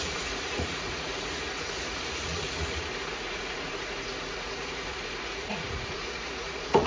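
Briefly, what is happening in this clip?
Chicken pieces sizzling as they brown in a pan on an induction cooktop, a steady hiss.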